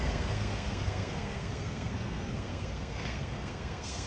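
Street traffic: a steady low engine rumble under road noise, with a higher hiss joining about three and a half seconds in.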